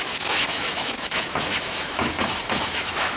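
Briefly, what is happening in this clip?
Chalk writing on a chalkboard: faint scratching strokes.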